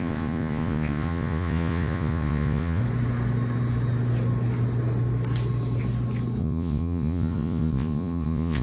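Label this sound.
elevator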